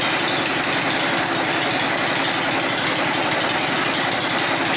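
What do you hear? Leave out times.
Well-boring rig drilling a horizontal bore into hard rock at the bottom of a dug well: a loud, unbroken rapid hammering of the drill together with the rig's engine running steadily.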